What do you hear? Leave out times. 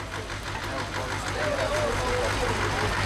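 Short, sharp shouts from the drivers urging on a pair of draft horses hauling a weighted load.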